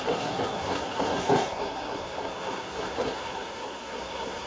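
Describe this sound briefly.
Narrow-gauge (762 mm) electric train running along the track and pulling away, its wheels clacking over the rail joints, fading steadily as it recedes.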